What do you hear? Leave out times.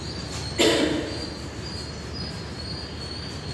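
Chalk writing on a blackboard, with faint short squeaks from the chalk, over a steady low rumble of room noise.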